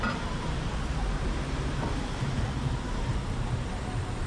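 Steady city-street traffic noise from passing cars, with faint voices of passers-by now and then.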